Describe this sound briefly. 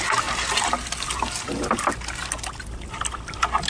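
Gill net being hauled by hand over the side of a wooden outrigger boat: water dripping and splashing off the net, with scattered small clicks and knocks of net and floats against the hull, over a steady low rumble.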